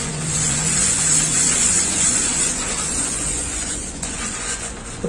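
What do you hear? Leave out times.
Soapy sponge scrubbing an aluminium pot coated in a homemade aluminium-polishing paste.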